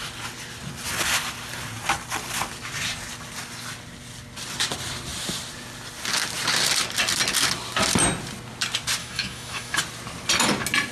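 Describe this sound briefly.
Old iron C-clamps being handled on a clamped wood block: irregular metallic clinks and knocks.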